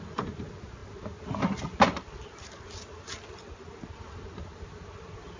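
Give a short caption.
Honeybees buzzing in a steady hum around an open hive.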